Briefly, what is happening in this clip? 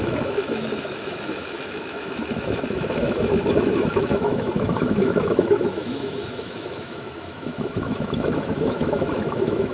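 Diver breathing through a scuba regulator underwater: a short hiss of each inhalation.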